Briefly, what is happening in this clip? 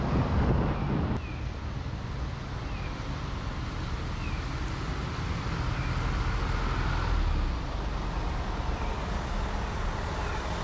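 Buses driving through a bus terminal over steady traffic noise.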